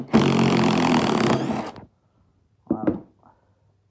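Ferm cordless impact driver hammering as it backs a large screw out of a log. A short burst comes first, then about a second and a half of continuous rapid impacts, which stop suddenly.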